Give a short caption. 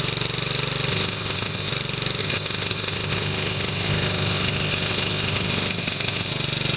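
Honda HRM215 lawn mower's single-cylinder four-stroke engine running steadily, an engine that had been seized and has just been freed and started.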